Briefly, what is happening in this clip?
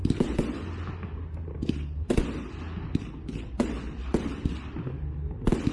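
Fireworks display.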